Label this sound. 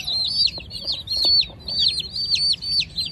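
chicks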